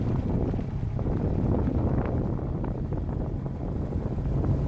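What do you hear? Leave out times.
1992 Kawasaki Zephyr 550's air-cooled inline-four engine running under way, with wind rushing over the microphone.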